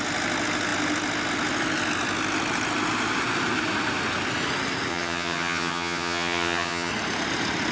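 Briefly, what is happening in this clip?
Engine of a small vintage Massey Ferguson tractor running steadily under load as it pulls a mounted plough and turns on the headland.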